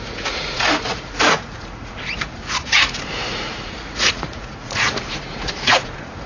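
Close, intimate breathing and soft kissing sounds of two people, with fabric rustling: short, irregular breaths and lip and clothing noises coming a second or less apart.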